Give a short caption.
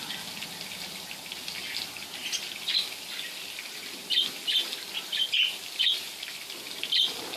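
Budgerigars chirping.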